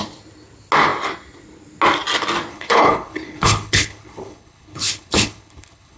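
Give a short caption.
Knocks and scrapes of a cleaver and a bowl being moved about on a plastic cutting board as it is cleared.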